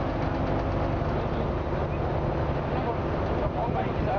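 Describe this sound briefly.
Ferry's engine running steadily, a constant low hum under the rush of wind and water along the hull.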